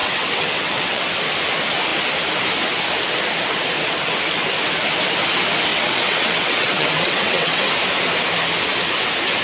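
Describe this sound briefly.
Heavy downpour, a dense, steady hiss of rain pouring onto corrugated metal roofing and waterlogged ground, without let-up.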